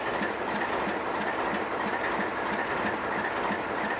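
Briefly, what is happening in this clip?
ALCO RS-3 diesel-electric locomotive's 244 V12 diesel engine running steadily and loudly: the typical ALCO sound.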